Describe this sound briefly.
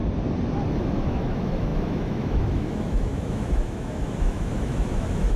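Steady rush of river rapids, white water pouring over rock shoals, with wind buffeting the microphone.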